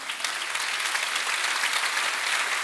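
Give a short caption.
Theatre audience applauding a stand-up punchline.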